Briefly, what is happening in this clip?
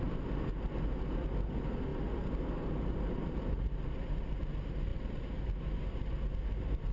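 Honda CR-Z cruising at steady speed, heard from inside the cabin: an even, low rumble of tyre and road noise mixed with the engine, with no change in pace.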